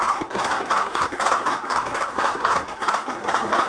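Quick, irregular knocking and clatter of footsteps and carried gear as a player moves across the hollow floor of an aircraft fuselage.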